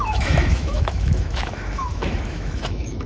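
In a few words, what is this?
dog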